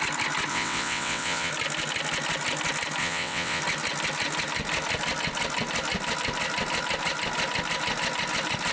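Antique Cushman Cub stationary engine running steadily on paraffin lamp oil, with a fast, even firing beat, the mixture set rich.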